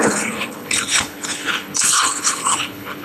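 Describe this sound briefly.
Freezer frost being bitten and chewed.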